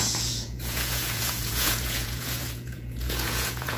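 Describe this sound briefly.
Plastic bag crinkling and rustling unevenly as it is handled, over a low steady hum.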